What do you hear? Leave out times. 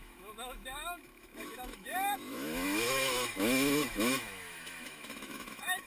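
Dirt bike engine revving up and falling back again and again as the rider works the throttle and shifts while riding the track, with wind rush on a helmet-mounted camera.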